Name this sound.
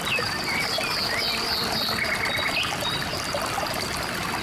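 stream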